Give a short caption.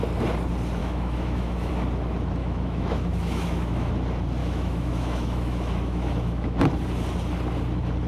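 A wooden motorboat's engine runs steadily at cruising speed under the rush of water along the hull and wind on the microphone. There are a few sharp knocks as the bow meets the chop.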